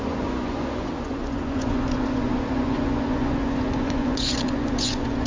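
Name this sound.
ratchet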